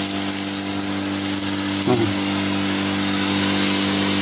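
Battery-powered 12-litre garden sprayer running: its electric pump hums steadily while the wand's nozzle hisses out a fine spray.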